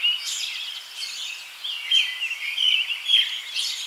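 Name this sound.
bird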